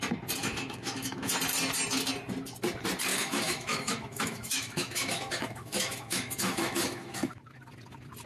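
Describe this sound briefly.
Cockatoo chewing and tugging at a strap with its beak.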